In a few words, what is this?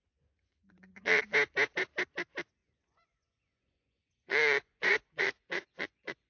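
duck call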